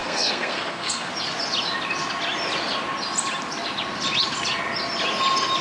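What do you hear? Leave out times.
Small birds chirping in short, repeated bursts, loudest in a few clusters.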